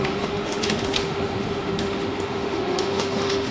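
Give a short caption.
Paper rustling and crinkling in sharp, scattered bursts as a paper wrapper is folded around an egg roll, over a steady hum.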